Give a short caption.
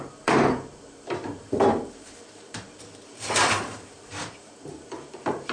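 Irregular sharp wooden knocks and taps from hand tools and wood being handled on a workbench, some coming in quick pairs.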